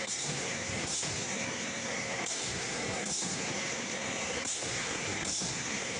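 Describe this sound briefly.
Automatic MCB wire welding and cutting machine running through its cycle.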